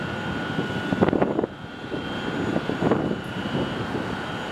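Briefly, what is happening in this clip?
Steady city din heard from high above.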